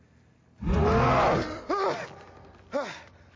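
The Hulk roaring: a sudden loud roar about half a second in, held for most of a second, then two shorter cries that rise and fall in pitch.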